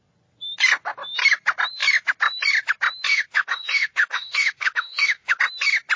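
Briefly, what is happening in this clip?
Grey francolin calling.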